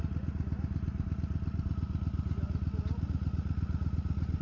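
Honda Shadow V-twin cruiser engine idling steadily, loud and close, with an even, fast low throb.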